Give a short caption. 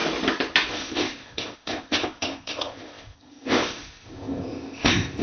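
Thin plastic bag crinkling and rustling in irregular crackles as it is handled.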